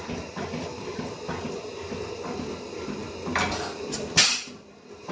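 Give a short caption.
1910 Allan Brothers 3 hp continuous lamp kerosene oil engine running with a steady clatter, freshly repaired gudgeon pin bush.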